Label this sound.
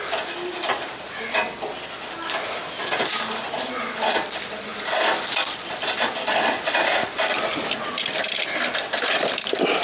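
metal clinking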